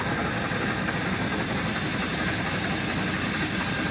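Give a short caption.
Steady engine-like drone with a faint hum, broken by two brief clicks.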